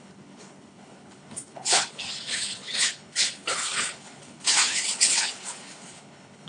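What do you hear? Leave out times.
A refrigerator opened and items taken out of it.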